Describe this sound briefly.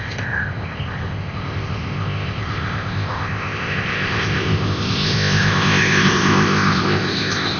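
Crows cawing on and off among other bird calls.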